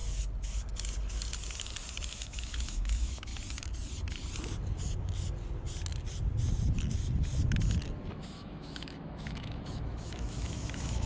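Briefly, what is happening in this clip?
Aerosol spray paint can spraying in short, repeated on-and-off bursts of hiss as pink paint is laid onto a wall, with a low rumble underneath.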